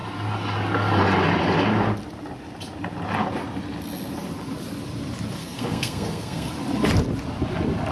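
An iceboat's runners rumbling and hissing over the ice as it sails past, swelling and then cutting off after about two seconds; a few sharp knocks follow.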